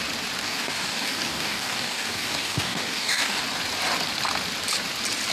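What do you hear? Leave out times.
Hand masonry work: a steel trowel scraping and knocking, and rocks set into wet cement mortar, heard as scattered clusters of short scrapes and clicks over a steady rushing background.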